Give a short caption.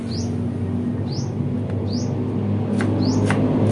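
Kitchen knife slicing an onion on a wooden chopping board, giving a few sharp clicks and knocks.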